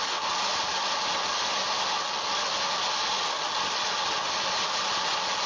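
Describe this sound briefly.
Mitre saw's brushed electric motor, its cooling fan smashed and bearing damaged, switched on and spinning up to a loud steady whine.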